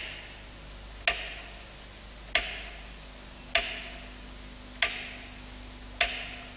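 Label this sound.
metronome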